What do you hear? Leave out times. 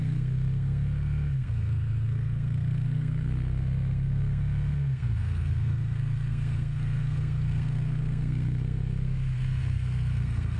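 Motorcycle engine running under way, with wind and road noise; the engine note shifts pitch a few times as the bike changes speed.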